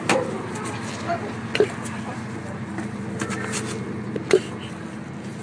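Spark plug wire boots being pulled off a 2002 Dodge Neon's spark plugs, each coming free with a sharp click: three clicks in the space of a few seconds, over a faint steady hum.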